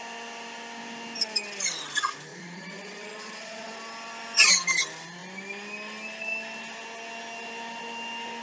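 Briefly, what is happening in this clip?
Electric juicer motor running with a steady hum.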